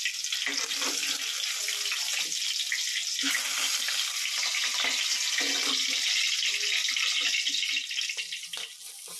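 Fish pieces frying in hot oil in a kadai, a steady sizzle, with a metal spatula scraping and tapping against the pan as the fried pieces are turned and lifted out. The sizzle dies down near the end.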